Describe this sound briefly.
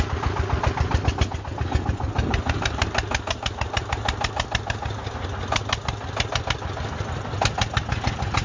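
Công nông farm truck's single-cylinder diesel engine running steadily under a load of broken bricks and soil, with a rapid, even firing beat.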